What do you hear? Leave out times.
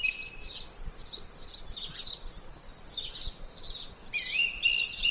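Songbirds chirping and calling.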